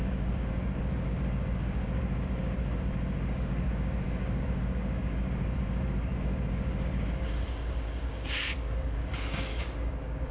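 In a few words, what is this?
diesel locomotive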